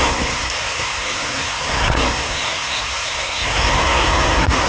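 Three sharp taps over a faint outdoor background, the loudest near the end.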